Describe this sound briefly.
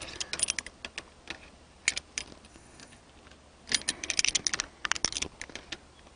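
Steel fence brace wire and hand pliers clinking and rattling as the wire is pulled tight by hand.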